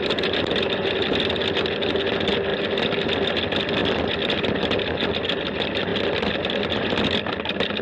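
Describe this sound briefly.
Buggy engine running steadily while driving, with a dense rushing noise over a held engine note.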